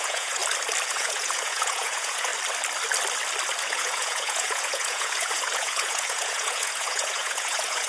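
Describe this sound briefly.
Steady, continuous rain: a dense, even hiss of falling drops that neither builds nor fades.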